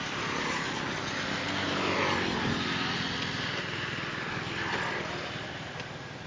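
Distant engine drone of passing traffic, swelling and then fading away.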